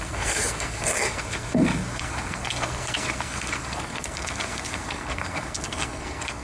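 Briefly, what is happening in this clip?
Eating noises from people having noodle soup.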